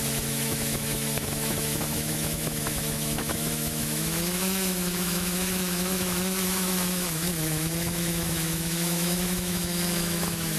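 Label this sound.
quadcopter motors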